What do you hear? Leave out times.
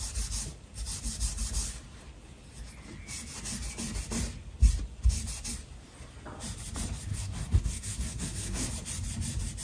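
A red abrasive pad rubbed back and forth over a silver-and-copper mokume gane ring.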